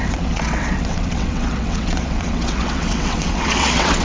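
A rabbit chewing a piece of vegetable core: scattered small crisp crunches and clicks, with a louder crunch near the end.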